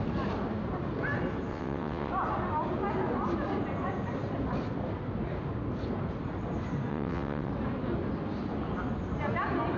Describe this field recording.
Eine weitere, lange Aufnahme des Glockenspiels an einem milden, windigem Frühsommertag um 12Uhr miitags. Another recording of the bell play at 12o clock on a mild windy early summer day. Projekt - Stadtklang//: Hörorte - topographic field recordings and social ambiences